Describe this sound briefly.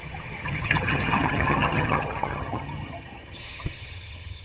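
Scuba diver breathing through a regulator underwater, faint.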